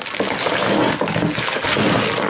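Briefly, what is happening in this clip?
Cardboard trading-card box being torn open by hand: tape peeled off and cardboard ripping and rustling in irregular bursts.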